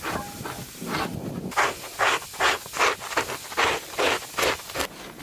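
A two-handed scraper is dragged over the bare skin side of a reindeer hide in quick repeated strokes, about three a second, each one a dry scratching rasp. The strokes are softer at first and grow stronger about one and a half seconds in.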